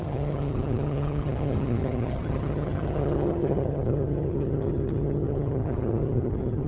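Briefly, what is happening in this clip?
City street traffic.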